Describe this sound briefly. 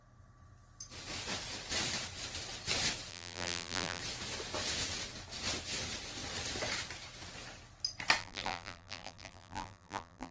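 Handling of a cast-metal puzzle and its packaging: a few light metal clicks.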